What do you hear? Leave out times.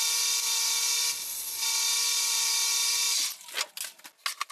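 A jeweller's saw cutting sterling silver sheet held against a wooden bench pin, a loud rasping hiss in several long spells broken by pauses.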